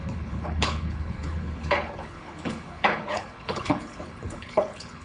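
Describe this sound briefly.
Kitchen-sink clatter.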